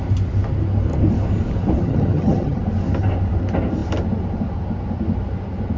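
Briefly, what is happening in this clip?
Sunrise Seto sleeper train running, heard from inside a compartment as a steady low rumble, with a few sharp clicks.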